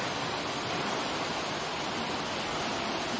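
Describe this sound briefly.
Floodwater rushing down a street: a steady, dense roar of flowing water.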